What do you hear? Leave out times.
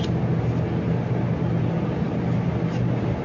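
Matte oracle cards being slid off the top of a deck by hand.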